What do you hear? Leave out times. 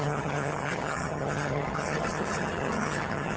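Loud, rushing wind and road noise on a motorcycle helmet camera as a downed rider slides along the highway after a crash, with a faint engine hum gliding up and down underneath.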